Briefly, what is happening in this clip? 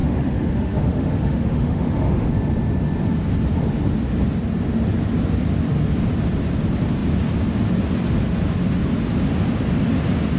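Harbour ferry underway at speed: a steady low rumble of its engines under the rush of its wake churning at the stern, with wind buffeting the microphone.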